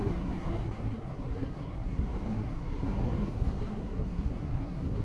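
Wind rushing over the microphone of a motorcycle rider at road speed, with road and engine noise from the moving bike underneath, steady throughout.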